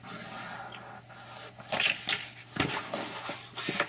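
Sheets of pattern paper and a plastic ruler being handled: a faint scraping on the paper, then a run of sharp taps and rustles from about two seconds in, the loudest a little after two seconds.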